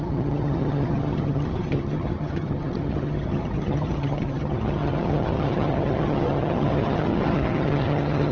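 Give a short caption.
Peterbilt 362 cabover semi-truck cruising on the highway: steady diesel engine drone and road noise from the cab.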